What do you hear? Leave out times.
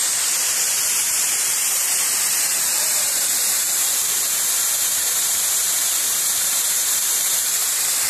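Tall waterfall's falling water making a steady, hissing rush that never lets up.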